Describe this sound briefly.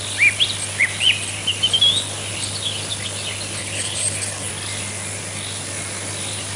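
Birds chirping and calling in many short, quick notes over a low steady hum.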